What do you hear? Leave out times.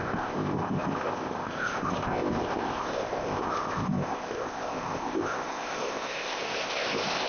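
Shallow river running over a riffle: a steady rushing, burbling water sound, with a few soft knocks and splashes now and then.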